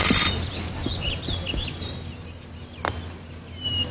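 A fast, loud rattle of rapid clicks for the first moment, then birds chirping over quiet outdoor background, and a single sharp click about two and a half seconds in: a putter striking a golf ball.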